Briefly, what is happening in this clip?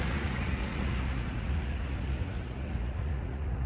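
A vehicle going by.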